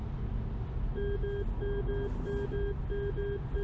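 A Tesla Model 3 warning chime beeps in quick pairs, about one pair every two-thirds of a second, starting about half a second in. It is the car's emergency lane-departure alert telling the driver to take over the steering. Underneath runs steady road and tyre noise heard inside the cabin at motorway speed.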